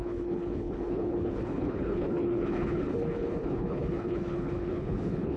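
Passenger train running: a steady low rumble with a held hum that comes and goes.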